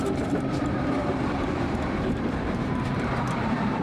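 Electric tram running along its track, heard from inside the car: steady rumble and rail noise with a motor whine falling slowly in pitch as the tram slows.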